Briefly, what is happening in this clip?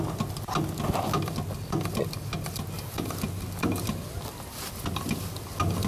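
Irregular light clicks, taps and scrapes of a hand tool working on a tractor's front steering linkage.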